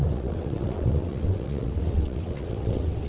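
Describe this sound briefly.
Steady rain with a long roll of thunder.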